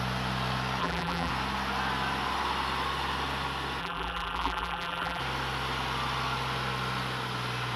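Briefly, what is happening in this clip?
Tractor diesel engine running steadily as the tractor and its loaded trailer drive closer.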